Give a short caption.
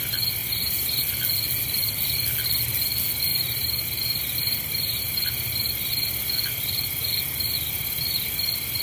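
Night-time insect chorus, crickets trilling steadily at several pitches at once, over a low steady hum.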